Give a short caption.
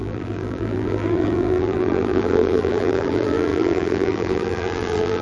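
A pack of small winged sprint cars racing on a dirt oval, engines revving high, their pitch rising and falling as they throttle on and off.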